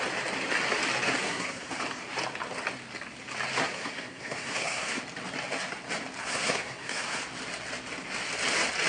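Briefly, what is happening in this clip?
Crumpled brown kraft packing paper and honeycomb paper wrap being rummaged and crinkled by hands in a cardboard box: continuous, irregular rustling and crackling.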